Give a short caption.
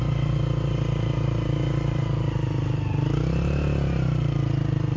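Small motorcycle engine running steadily at riding speed, close and loud.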